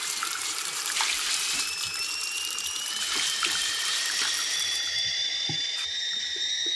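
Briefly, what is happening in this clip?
A tap running into a bathroom sink.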